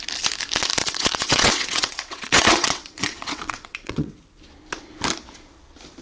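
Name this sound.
cellophane wrapper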